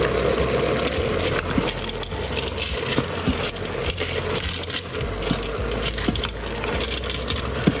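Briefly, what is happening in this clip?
Wooden spatula stirring dry rotini pasta through sautéed chicken and vegetables in a stainless-steel Instant Pot inner pot. The spatula scrapes the metal and the hard pasta clatters and clinks without a break.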